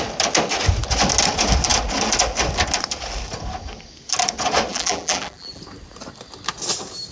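Aviation tin snips cutting through steel wire mesh: a quick run of sharp metallic clicks and snaps, with the mesh rattling. Near the end it quietens, and a few faint bird chirps come through.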